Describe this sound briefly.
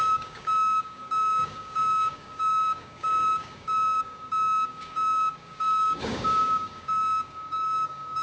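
Garbage truck backing up.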